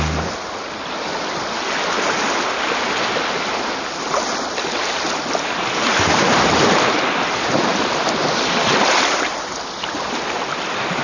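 Sea waves washing on a rocky shore: a steady rush of surf with two louder surges, about five and a half and eight and a half seconds in.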